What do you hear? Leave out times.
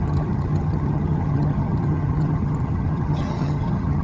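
Boeing 737-800 cabin noise during the landing roll-out.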